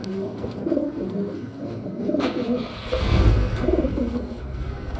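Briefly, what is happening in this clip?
Racing pigeons cooing in their loft: several birds at once, with overlapping low, wavering coos.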